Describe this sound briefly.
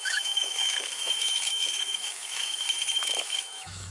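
Pink USB mini vacuum's small motor running with a steady high whine, its brush attachment scratching around the metal of the sewing machine's bobbin area.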